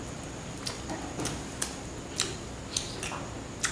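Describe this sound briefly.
Eating by hand: small irregular clicks and crackles as pieces of cooked egret are pulled apart at the bones and chewed, about a dozen scattered sharp ticks.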